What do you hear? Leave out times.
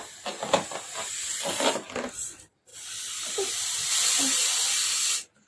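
A red party balloon being blown up by mouth.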